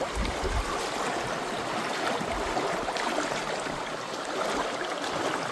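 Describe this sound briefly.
River water running steadily, an even rushing and gurgling, with a few faint clicks on top.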